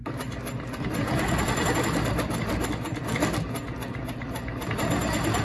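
Longarm quilting machine starting to stitch about half a second in and then stitching steadily, the needle going in a fast, even rhythm as it sews along the edge of a quilting ruler.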